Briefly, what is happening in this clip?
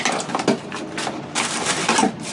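Unpacking a cardboard shipping box by hand: plastic garment bags crinkling and cardboard flaps and shoe boxes scraping and knocking, in irregular rustles and sharp clicks.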